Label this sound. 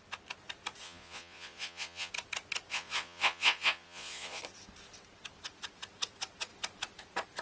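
ink tool on card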